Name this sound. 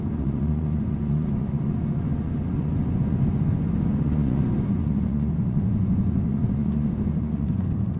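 bus engine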